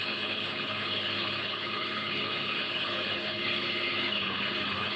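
Steady drone of a cargo landing barge's diesel engines as the ship gets under way.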